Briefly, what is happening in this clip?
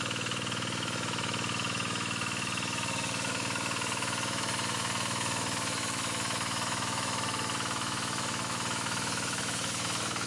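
Kubota single-cylinder diesel engine of a two-wheel hand tractor running steadily while it rotary-tills mud.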